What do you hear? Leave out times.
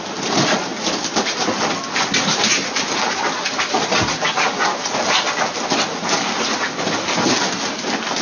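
34-day-old Akita puppies making soft squeaks and grunts as they play and nurse, with irregular scratchy rustling of paws on the sheet.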